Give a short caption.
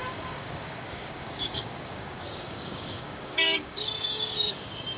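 Congested road traffic of motorbikes, auto-rickshaws, cars and buses running and creeping along, with horns honking repeatedly.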